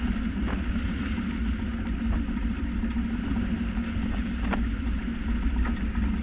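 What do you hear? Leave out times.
Water rushing and churning along the hull of a Hanse 355 sailing yacht moving fast under sail, over a steady low rumble, with scattered short sharp clicks.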